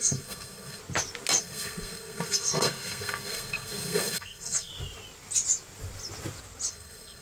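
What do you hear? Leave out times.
A metal spoon clinking and scraping against an aluminium pot while rice filling is scooped, with a few sharp clinks.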